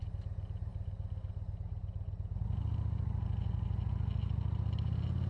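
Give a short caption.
Touring motorcycle under way, its engine drone mixed with wind rush on the microphone.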